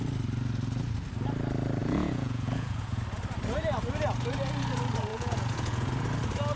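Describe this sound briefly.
Enduro dirt bike engine idling steadily.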